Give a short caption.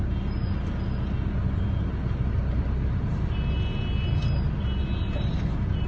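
Busy road traffic: a steady low engine and road rumble.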